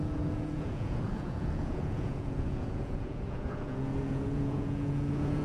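Kawasaki Z900 inline-four with an aftermarket exhaust, heard from the rider's seat at highway speed. The engine note climbs, then drops away about half a second in as the throttle is eased and wind rush takes over. About three and a half seconds in it returns, rising steadily in pitch as the bike accelerates again.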